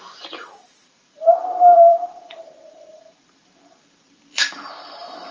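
A brief pitched vocal sound, held for about a second, then two sharp clicks about a second apart from an orange plastic toy pistol, the first the loudest.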